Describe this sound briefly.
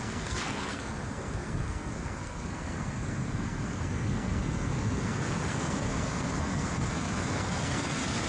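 Sea waves breaking and foamy surf washing up over wet sand, a continuous rush that swells and ebbs.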